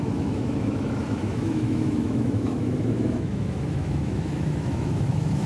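Street traffic: a motor vehicle engine running close by over a steady traffic rumble, its pitch stepping down about three and a half seconds in.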